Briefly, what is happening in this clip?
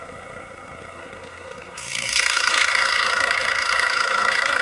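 A few light knocks.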